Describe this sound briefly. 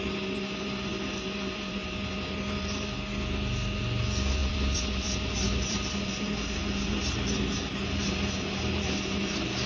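Steady electrical hum with a light hiss behind it.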